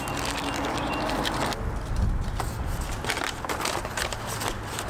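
A small plastic hardware bag and a paper instruction sheet crinkling and rustling in someone's hands, with many small crackles and clicks.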